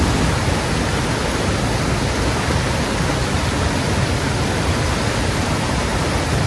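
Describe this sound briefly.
Steady rushing of white water as a river pours over rocks at the top of a waterfall.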